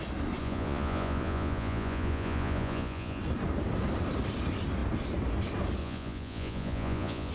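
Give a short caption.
Freight train of loaded tank cars rolling past close by: a loud, steady rumble of steel wheels on rail with repeated clacks over the rail joints. High-pitched wheel squeal comes and goes as the wheels work around the curve.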